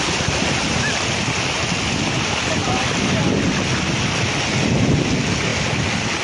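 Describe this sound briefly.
Shallow rocky river rushing over stones, a steady wash of water noise.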